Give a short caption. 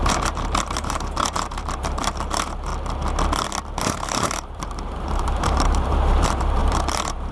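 Heavy tow truck (wrecker) engine running steadily while its hydraulic controls are worked at the rear, with many sharp clicks and knocks throughout.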